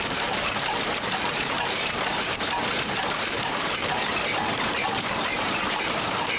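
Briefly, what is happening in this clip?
Vintage Hornsby-Ackroyd hot-bulb oil engines running, heard one after another. The sound changes abruptly a few times as one engine gives way to the next.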